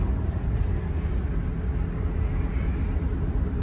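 Inside the cab of a Mercedes Sprinter turbodiesel van cruising at about 45 mph: a steady low road and engine rumble with a slight, thin high whistle over it. The owner guesses the whistle is a boost leak, perhaps a blown intake seal at the turbo, the kind of fault behind an underboost code and limp mode.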